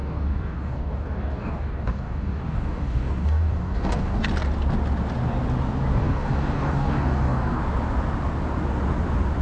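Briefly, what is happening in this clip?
Steady rumble of road traffic.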